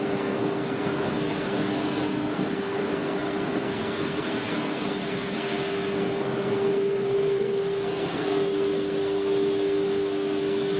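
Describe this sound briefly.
CNC router spindle running with a steady high whine while the bit carves door-panel patterns into an MDF sheet.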